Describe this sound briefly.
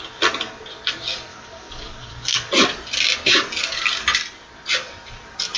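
Scissors cutting paper in irregular runs of crisp snips, with paper rustling between them and brief pauses.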